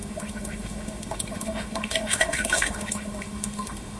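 Fork oil poured into a Yamaha XJ6 Diversion fork tube, gurgling and bubbling as it runs down into the damper, the bubbling thickest in the middle seconds. A steady low hum sits underneath.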